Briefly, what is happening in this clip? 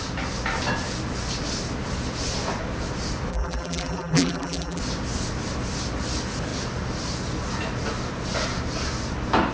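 Stiff deck brush scrubbing a wet tile floor in quick, repeated back-and-forth strokes, over a steady low hum.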